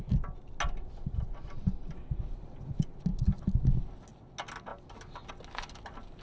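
Sharp metallic clicks from a wrench on the 17 mm oil drain plug as it is tightened under the car. A low rumbling runs underneath and drops away about four seconds in.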